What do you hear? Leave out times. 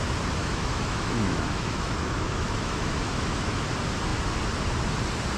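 Water pouring over a dam spillway.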